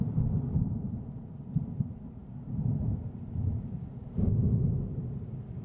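Loud, rough rumbling noise that starts abruptly, heaviest in the low end, surging and easing several times, with a brief hiss near the end.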